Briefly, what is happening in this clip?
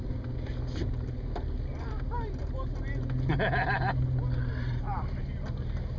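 Jeep Cherokee XJ engine running at low speed while crawling over a rocky trail, with scattered knocks from the rocks under the vehicle.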